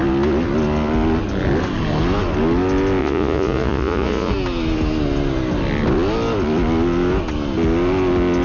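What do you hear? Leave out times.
Motocross bike engine revving up and down as it is ridden.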